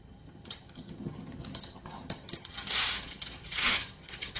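Metal chain strap of a Versace handbag clinking and clicking against the bag's D-ring hardware as it is handled, with two louder rattles about three and four seconds in.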